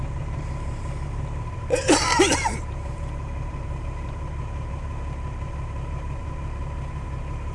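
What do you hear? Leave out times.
Log truck's diesel engine droning steadily as heard from inside the cab while driving.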